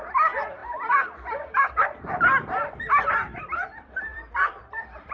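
German Shepherd dogs whining and yipping in a rapid string of short, high cries. The dogs are being held back and are excited by a ball waved in front of them.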